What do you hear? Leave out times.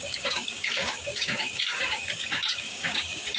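Old Ruston Hornsby stationary engine with a large flywheel running with an even, rhythmic beat from each firing stroke.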